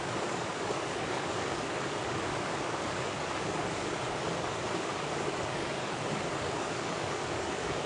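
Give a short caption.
Small waterfall pouring over rocks into a pool: a steady, even rush of falling water.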